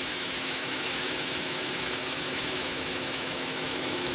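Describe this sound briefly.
Sweet corn kernels frying in hot oil and spices in a nonstick pan and being stirred with a plastic spoon.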